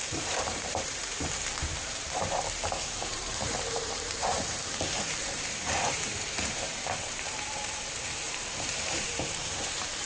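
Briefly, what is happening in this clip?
Oxtail pieces sizzling in a nonstick frying pan as a silicone spatula stirs them: a steady frying hiss with frequent sharp clacks and scrapes as the pieces are turned against the pan.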